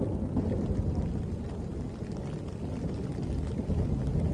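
Heavy rain pouring steadily, with a deep rumble underneath.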